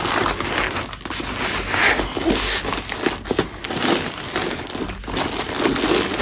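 Diamond painting canvas and its paper cover sheet rustling and crinkling as they are rolled up by hand, with irregular crackles throughout.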